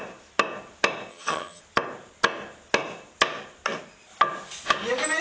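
Long wooden pestle pounding into a mortar: steady, even strikes about two a second, each ringing briefly.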